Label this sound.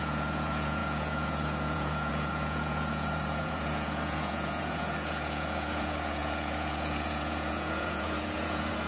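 tractor engine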